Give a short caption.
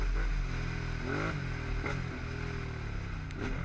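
Can-Am race quad's engine at racing pace, revving hard and repeatedly rising and falling in pitch through throttle changes and gear shifts, with clatter from the machine over rough ground.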